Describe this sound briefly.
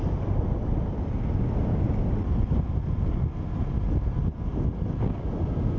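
Wind rushing over a helmet-mounted camera on a moving Yamaha TDM 900 motorcycle, with its parallel-twin engine running underneath, the engine's pitch rising and falling as the revs change through the bends.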